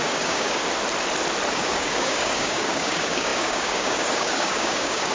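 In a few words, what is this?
river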